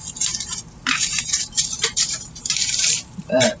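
A brown kraft paper bag rustling and crinkling in irregular clusters as hands fold and press it flat.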